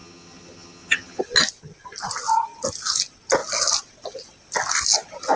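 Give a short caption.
Hand squeezing and mixing wet panta bhat (water rice) on a plate.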